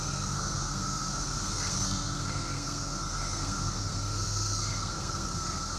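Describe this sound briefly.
Steady drone of a periodical (17-year) cicada chorus.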